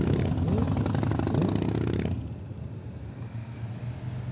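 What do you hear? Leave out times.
Motorcycles riding past one after another, each engine's pitch rising and falling as the riders open and ease the throttle.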